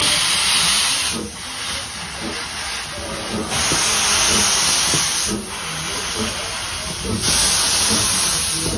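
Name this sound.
steam locomotive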